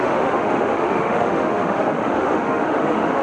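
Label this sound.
river water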